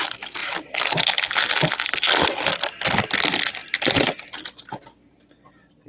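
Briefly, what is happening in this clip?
Crinkly wrapping handled by hand.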